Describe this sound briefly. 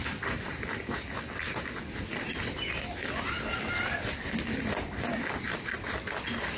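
Rabbits chewing raw carrots and carrot tops: a faint, irregular run of quick crisp crunching clicks.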